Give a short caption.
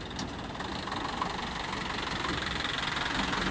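A school bus's diesel engine runs close by as the bus drives off, getting louder and softer as it moves.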